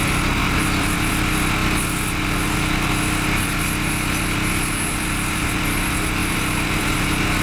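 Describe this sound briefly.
Electric angle grinder running and grinding paint off a painted steel implement frame down to bare metal, to prepare it for welding: a steady whine with grinding noise.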